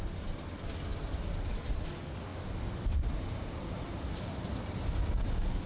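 Distant Pitts Model 12 aerobatic biplane's nine-cylinder radial engine: a loud, uneven low drone, with wind buffeting the microphone.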